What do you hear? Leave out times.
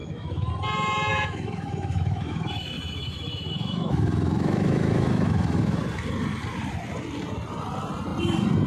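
Street traffic heard from a moving two-wheeler.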